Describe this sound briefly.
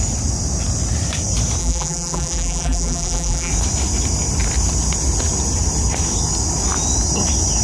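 A steady, high-pitched chorus of insects, with footsteps scuffing on dry leaf litter and twigs.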